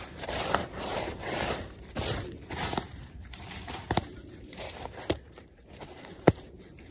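Hand trowel scraping and digging through loose garden soil to cut a furrow, with a scatter of short clicks as the blade meets bits of debris. The sharpest click comes late on.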